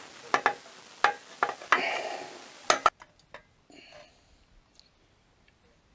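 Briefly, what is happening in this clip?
Stainless steel 4-into-1 exhaust down pipes being handled into place against the engine's exhaust ports and studs, clinking and knocking metal on metal.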